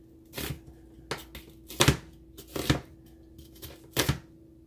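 Kitchen knife cutting through a freezer-chilled onion onto a plastic cutting board: about six separate cuts, the loudest about two and three seconds in and another near the end.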